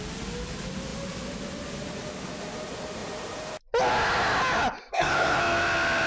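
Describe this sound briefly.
A young man screaming in pain after being pepper-sprayed in the face.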